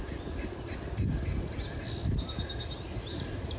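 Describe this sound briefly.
Birds chirping and trilling in short calls over a steady low rumble of outdoor background noise, with a few soft thumps.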